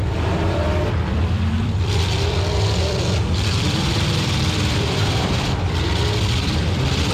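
Demolition derby car's engine running loud and revving up and down, heard from inside the stripped-out cabin.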